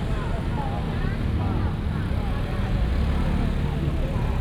Walking in the traditional market, Traffic sound